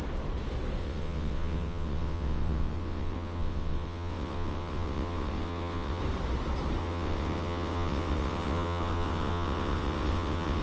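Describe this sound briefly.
Road traffic on a city avenue heard from a moving scooter.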